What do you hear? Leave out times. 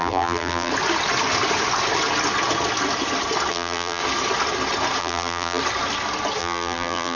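Toilet flushing.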